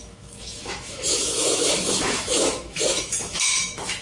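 A spoon scraping and clinking against a small bowl while eating, in short irregular bursts, with the sharpest clink about three and a half seconds in.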